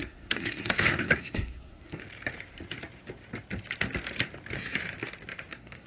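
Clear plastic bags crinkling and rustling as they are handled and opened by hand: irregular crackles and small snaps, louder in the first second or so.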